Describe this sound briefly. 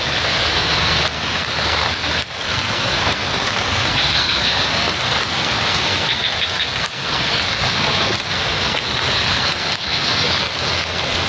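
Steady heavy rain falling on leaves.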